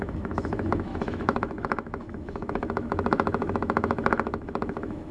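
Metre-gauge Mont Blanc Express train running, heard from inside the carriage: a steady low rumble with a fast, even clicking rattle over it.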